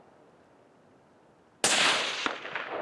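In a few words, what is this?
rifle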